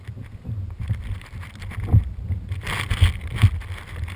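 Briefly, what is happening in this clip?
Wind buffeting the microphone of an action camera lying in the grass: an uneven low rumble that swells and fades, with light ticks of grass blades brushing the housing. It opens with a louder bump as the camera is set down.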